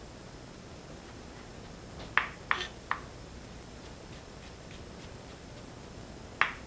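Chef's knife knocking on a cutting board while slicing ginger into thin strips: three sharp knocks about two and a half seconds in, then two more near the end.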